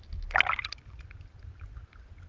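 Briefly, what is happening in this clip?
Steady low rumble of river current against a submerged camera, with a few sharp knocks now and then.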